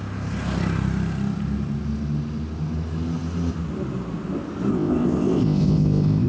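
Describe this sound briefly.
City street traffic: a motor vehicle engine running steadily, with other vehicles rushing past several times.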